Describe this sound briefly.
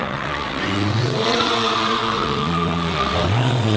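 Modified performance cars accelerating hard away, their engines revving up with rising pitch and dropping back at each gear change, one after another.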